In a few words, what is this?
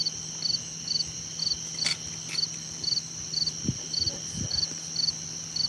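cricket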